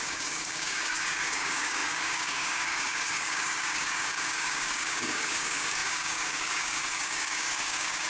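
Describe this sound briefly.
Cheese frying and sizzling in a hot frying pan.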